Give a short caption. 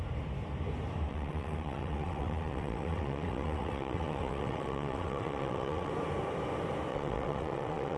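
JR Hokkaido 733 series electric multiple unit running past along the platform, with a steady rumble of wheels on rail.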